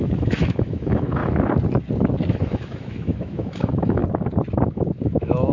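Strong amihan wind buffeting the microphone in an unsteady low rumble on an open fishing boat.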